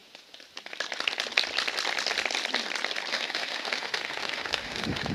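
Applause: a crowd clapping, starting about half a second in as a dense, even patter, with wind rumbling on the microphone near the end.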